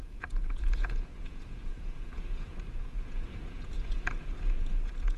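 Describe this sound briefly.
Mountain bike rolling fast over bare slickrock: a steady crackle of small knocks and rattles from the tyres and bike over the rock, over a low rumble of wind on the microphone.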